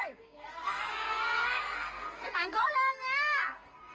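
A group of young children shouting a cheer together, followed near the end by one high-pitched voice calling out with rising and falling pitch.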